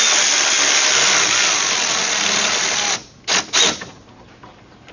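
Cordless power driver spinning out the bolts of the radiator's top retaining brackets: a few short bursts, one run of about three seconds, then two brief blips about three seconds in.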